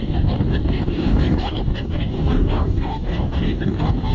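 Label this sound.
wind noise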